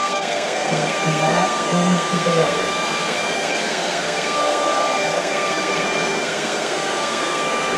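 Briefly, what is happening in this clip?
Hand-held hair dryer running steadily, a rush of blown air with a steady whine over it, used to push wet acrylic paint across a canvas.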